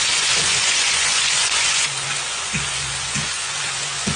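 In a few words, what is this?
frying onions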